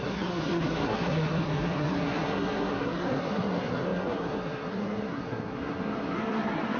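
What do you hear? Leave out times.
Road traffic passing.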